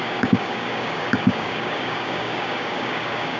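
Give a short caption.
Computer mouse clicking on a desk.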